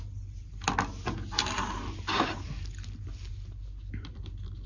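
Light clicks, taps and a brief scrape of hard plastic handled on a wooden tabletop: an action figure picked up and its feet pressed onto the pegs of a clear plastic stand. A sharp tap comes right at the start, a few lighter clicks about a second in, and a short scrape about two seconds in.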